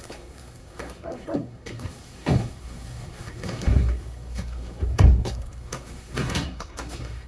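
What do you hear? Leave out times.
A door being opened and several dull thumps, with faint voices in the background.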